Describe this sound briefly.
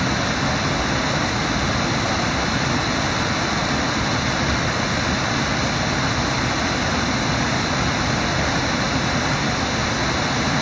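Fast-flowing river water rushing through whitewater rapids, a steady, unbroken noise.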